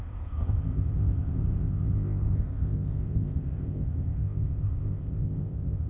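Steady, loud low rumble of trains running on the electrified main line, with no sudden knocks or horn.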